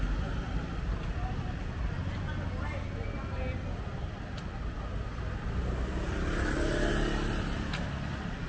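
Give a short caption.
Street traffic.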